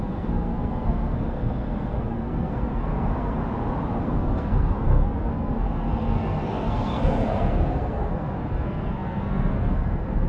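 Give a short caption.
Street traffic: cars passing, two of them louder as they swell past and fade, over a steady low rumble.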